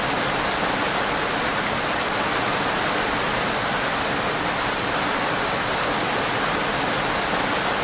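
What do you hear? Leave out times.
Steady, unbroken rainfall, an even wash of noise with no breaks or changes.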